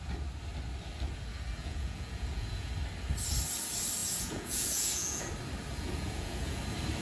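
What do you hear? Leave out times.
Steam-hauled train running into a station: a loud rumble of wheels on rail.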